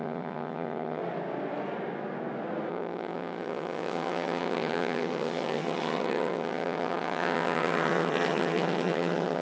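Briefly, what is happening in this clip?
A field of mini stock race cars running at speed on a dirt oval, several engines overlapping and rising and falling in pitch as the cars come through the turns and pass, with swells as the pack draws nearer.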